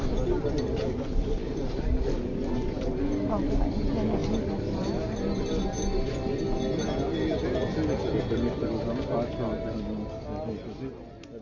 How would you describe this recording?
fleemarket Arkonaplatz, 8.6.2008, 13:30: young man is going to try & buy an old trumpet.